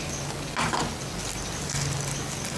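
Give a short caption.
Sticky slime with small foam beads squeezed and pulled between fingers.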